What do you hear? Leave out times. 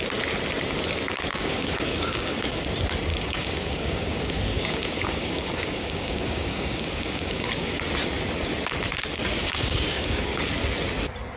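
Popcorn frying in a foil pan of hot oil: a steady sizzle with scattered sharp pops at irregular intervals.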